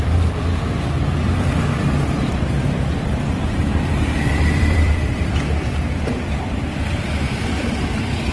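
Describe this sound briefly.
Road vehicle engines passing on a nearby street.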